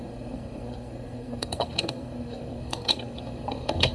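Computer keyboard keys clicking: a few short presses in small clusters, about one and a half, three and near four seconds in, over a faint steady hiss.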